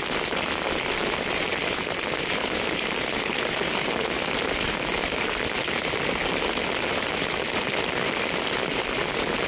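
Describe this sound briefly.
Steady rain falling: an even, unbroken sound of many raindrops at a constant level.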